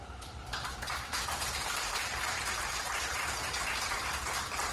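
Audience applauding at the end of a saxophone performance, the clapping breaking out about half a second in and then continuing steadily.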